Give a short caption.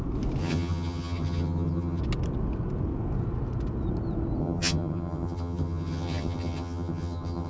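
Steady low rumbling background noise, with scattered sharp clicks and a few faint, short, high bird chirps.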